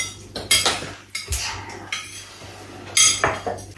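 Metal forks and cutlery clinking against ceramic dinner plates as people eat: a handful of irregular sharp clinks, the loudest a little after three seconds in.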